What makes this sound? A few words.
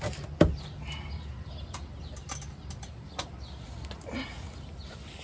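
wrench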